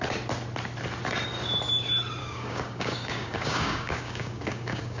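A deck of oracle cards being shuffled by hand: an irregular run of soft card slaps and clicks, over a steady low hum.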